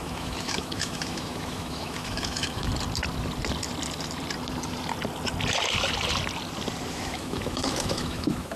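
Metal pliers clicking on a lure and its hooks as a pike is unhooked, with a short splash about five and a half seconds in as the fish goes back into the water. Sharp clicks near the end, over a faint steady outboard motor hum.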